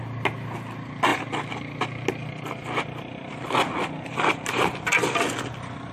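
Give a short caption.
A stick tapping and scraping on concrete pavement.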